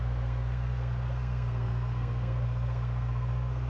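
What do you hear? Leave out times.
A John Deere 270 skid steer on Loegering VTS tracks, its engine running steadily and loud as the machine drives and pushes asphalt millings with its bucket. The engine note shifts slightly a few times as it works.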